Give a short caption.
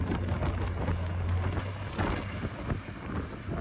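A heavy vehicle's engine rumbling, swelling and easing.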